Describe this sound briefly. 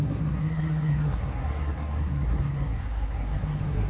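Off-road vehicle engine running at low speed along a rough dirt trail: a steady low drone.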